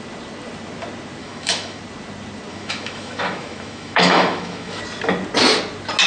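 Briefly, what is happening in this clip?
Scattered light clicks and knocks from small parts and tools being handled on a workbench.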